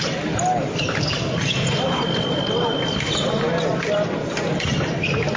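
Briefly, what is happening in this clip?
Fencers' feet stamping and sliding on the piste during a foil bout, with sharp clicks and knocks throughout and voices in the hall.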